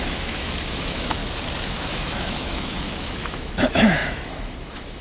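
Steady street hiss of traffic on a snowy, slushy road, with a short sniff close to the microphone about three and a half seconds in and a few faint clicks.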